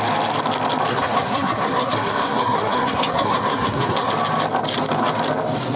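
Electric sewing machine running steadily, stitching pleats in place; it stops shortly before the end.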